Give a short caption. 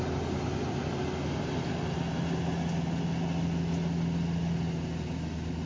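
Tractor engine running steadily while driving a straw reaper that chops wheat stubble into bhusa and blows it through a pipe into a trolley. It is a continuous low drone.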